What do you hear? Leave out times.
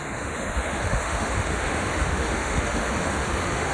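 Steady rushing of water falling at Skógafoss, a large waterfall.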